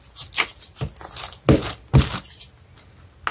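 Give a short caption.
A glue stick rubbed in scratchy strokes over paper while the paper sheets are handled and shifted.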